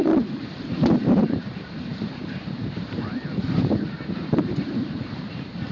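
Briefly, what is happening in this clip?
Wind buffeting the microphone on a moving boat, in uneven gusts, over the wash of water against the hull.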